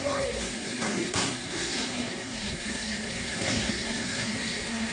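Motorized Thomas toy train and plastic track set: a faint steady motor hum with a couple of sharp plastic clicks, one about a second in and one near the end.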